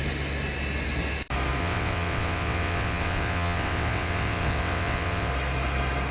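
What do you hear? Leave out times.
Fire engines running at the scene with a steady low drone.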